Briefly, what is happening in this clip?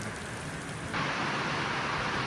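Steady rain falling.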